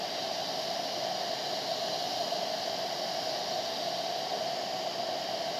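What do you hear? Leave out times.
Compressed-air paint spray gun hissing steadily as it lays clear coat on a car body, an even rushing of air with no breaks.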